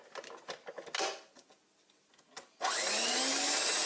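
Clicks and knocks as the electric hand mixer is settled onto its stand over the bowl. About three seconds in, the mixer's motor switches on, rising in pitch as it spins up, then runs steadily as the beaters mix the cake batter with its sifted flour.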